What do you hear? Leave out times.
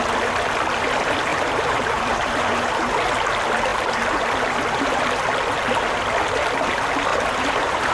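Shallow rocky stream running over a riffle of stones: a steady rush and babble of water.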